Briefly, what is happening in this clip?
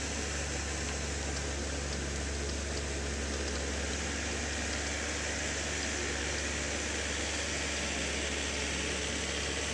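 Compact tractor engines running steadily as the tractors till a flooded rice paddy, a continuous low hum under a steady hiss.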